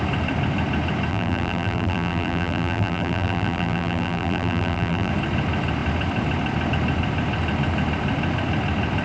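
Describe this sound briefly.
The Cummins B6.7 inline-six turbodiesel of a 2019 Thomas Saf-T-Liner C2 school bus idling steadily, with a steady high tone running over the engine sound.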